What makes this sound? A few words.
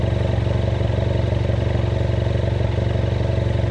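motorcycle engine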